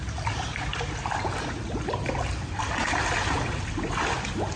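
Pool water lapping, with small irregular splashes, as a person swims slowly through it.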